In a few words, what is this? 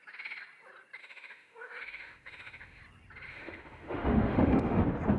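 frogs, thunderstorm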